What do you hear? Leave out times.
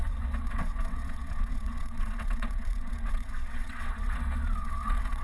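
Kawasaki ZRX's inline-four engine running under way, its pitch climbing and dropping several times with throttle and gear changes, over a steady low wind rumble on the microphone.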